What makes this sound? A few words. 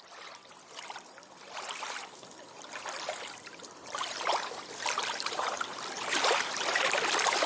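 water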